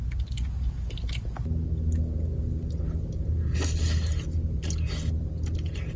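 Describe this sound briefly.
A person eating noodle soup with chopsticks: chewing, with scattered short clicks and scrapes.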